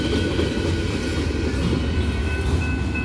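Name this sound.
freight train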